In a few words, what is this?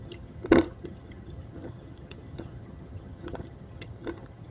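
chewing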